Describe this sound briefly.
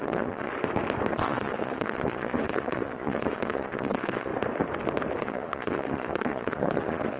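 Many distant fireworks and firecrackers going off together across a town: a dense, unbroken crackle of pops and bangs with no pause.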